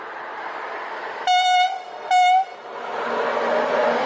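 Siemens Krauss-Maffei class 120 'HellasSprinter' electric locomotive sounding two short horn blasts of one steady tone, a little under a second apart, as it approaches. From about three seconds in, the rush of the locomotive and coaches passing close by grows louder.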